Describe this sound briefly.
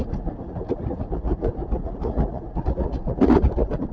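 JR West 521 series electric train running, heard from the driving cab.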